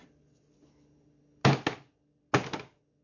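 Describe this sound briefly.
Rubber mallet striking a canvas covered in wet acrylic paint.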